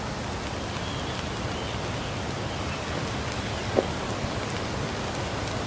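Fuel-soaked wicks burning faintly as an even hiss, with one sharp pop about four seconds in.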